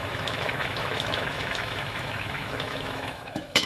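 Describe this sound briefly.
Pots simmering and bubbling on the stove, with chopsticks clicking against a stainless steel pot as noodles are stirred in boiling water.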